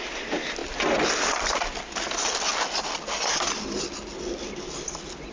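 Rustling and clicking handling noise: a dense cluster of clicks and rustles about half a second in, a few more near the middle, then fading away.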